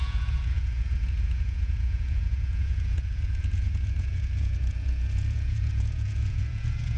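Snowmobile running, heard as a steady low rumble with a faint, slowly rising whine, muffled as through a GoPro's housing; it drops off near the end.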